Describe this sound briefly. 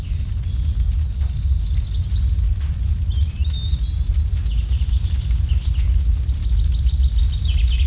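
Birds chirping and singing in short, scattered phrases over a steady low rumble.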